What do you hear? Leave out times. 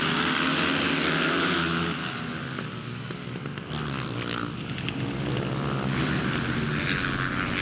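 Several supermoto race motorcycles passing at racing speed, their engines revving up and down as they brake and accelerate through corners, with several engines overlapping. The sound swells and fades as groups of bikes come by.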